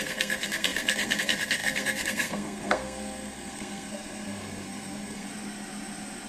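Toothbrush bristles scrubbing a graphics card's circuit board wet with alcohol, in quick, even strokes, to clean the freshly soldered area. The scrubbing stops about two and a half seconds in, followed by a single light tap.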